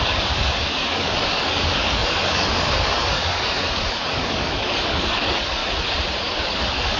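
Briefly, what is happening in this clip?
Ocean surf breaking on a rocky shore.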